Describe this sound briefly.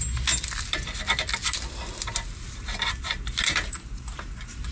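Metal clinks and knocks as a brake caliper and its bolts are handled and fitted to the hub.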